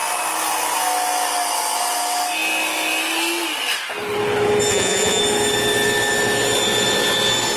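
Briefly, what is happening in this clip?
A circular saw running on a guide rail as it cuts through a sheet of plywood.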